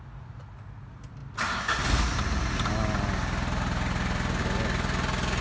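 Kia K165 light truck's diesel engine being started: a short burst of cranking about one and a half seconds in, catching at once and settling into a steady idle.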